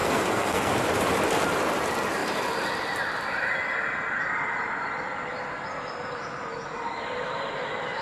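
Rain falling steadily, a dense even hiss that turns duller about three seconds in and then slowly fades.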